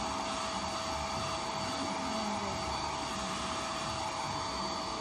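Handheld hair dryer blowing on hair: a continuous rush of air with a steady whine.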